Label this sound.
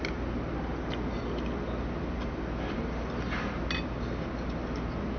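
spoon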